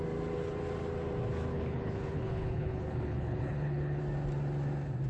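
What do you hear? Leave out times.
The Porsche 914/6's 2.7-litre air-cooled flat-six, heard from inside the cabin.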